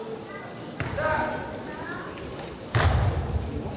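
Two impacts about two seconds apart, a sharp knock about a second in and a heavy thud near the end: taekwondo poomsae performers' stamps and landings on the competition floor, with voices in the background.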